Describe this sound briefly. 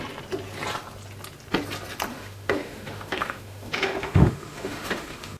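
Wooden spatula stirring chicken in a wet yogurt-and-tomato sauce in a wok over high heat: irregular scrapes and knocks against the pan.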